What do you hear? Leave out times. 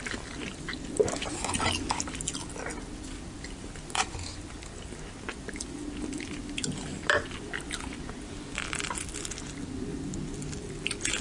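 Close-miked chewing and biting of king crab leg meat, with scattered sharp clicks throughout.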